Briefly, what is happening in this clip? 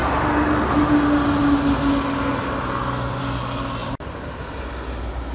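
Diesel tractor-trailer truck driving past.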